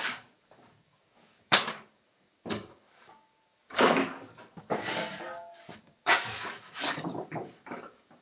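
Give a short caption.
Irregular wooden knocks and clatters, with a few short scrapes, as wooden boards are handled and set down. The knocks are spread unevenly.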